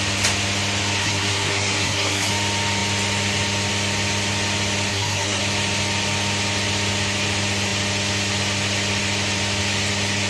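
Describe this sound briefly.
Steady machinery hum with a constant hiss, heard inside an enclosed Ferris wheel cabin.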